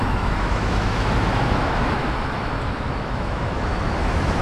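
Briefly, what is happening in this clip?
Loud, steady street traffic noise with a vehicle engine running low underneath.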